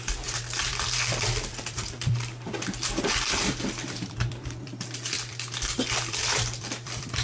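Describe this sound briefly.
Foil trading-card pack wrappers crinkling and rustling in irregular bursts as hands handle and open them, over a steady low hum.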